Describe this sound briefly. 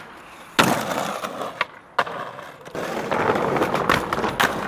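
Skateboard wheels rolling on rough street pavement, broken by several sharp clacks of the wooden deck popping and landing.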